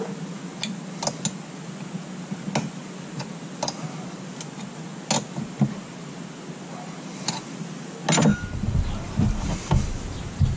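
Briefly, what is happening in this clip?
Small metal carburetor parts and a small wrench clicking and tapping as a Yamaha Grizzly carburetor is handled and reassembled on a workbench.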